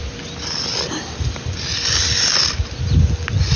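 Sidewalk chalk scraping across pavement in several dry, hissy strokes of half a second to a second each, over a low rumble.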